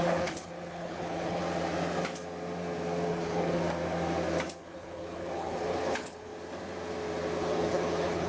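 Bobcat 763 skid-steer loader running under load as it digs into dirt and rock. The engine's loudness builds and drops back about every two seconds, with a sharp knock at each drop.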